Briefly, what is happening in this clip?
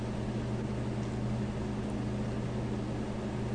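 A steady low hum with a faint even hiss, unchanging throughout.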